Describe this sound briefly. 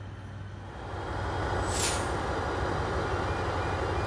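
Level crossing's audible warning sounding while the barriers lower: a repeating alarm tone over a steady low drone, with a few sharp clicks.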